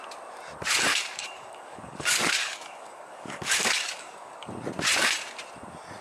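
Trampoline mat and springs taking a jumper's landings in a steady bounce rhythm: four bounces, about one every second and a half.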